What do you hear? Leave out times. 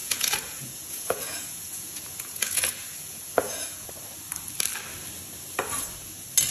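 Steak sizzling in a frying pan as a steady hiss, over about ten sharp knocks and taps at irregular intervals: garlic cloves being pressed, crushed and peeled on a wooden chopping board beside a knife.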